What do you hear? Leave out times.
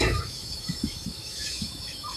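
Water churning and splashing in the wake of a fast-moving boat over a steady low engine drone.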